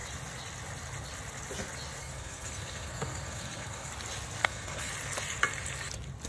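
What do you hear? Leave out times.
Minced pork with prahok frying in a nonstick wok as it is stirred with a wooden spatula: a steady sizzling hiss broken by scattered sharp knocks and scrapes of the spatula against the pan.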